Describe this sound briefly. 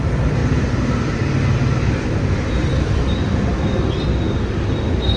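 Steady low rumbling background noise.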